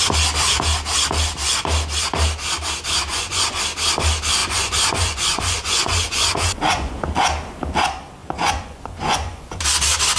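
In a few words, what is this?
sandpaper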